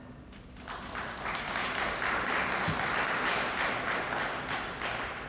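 An audience applauding: the clapping starts about half a second in, builds, and dies away near the end.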